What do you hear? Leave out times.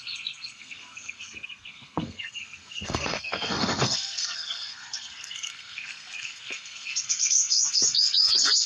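Grey francolin (teetar) chicks calling in long runs of quick, high chirps.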